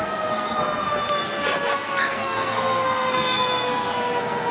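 Fire truck's siren sounding one long tone that slowly falls in pitch as it winds down, over the rumble of traffic.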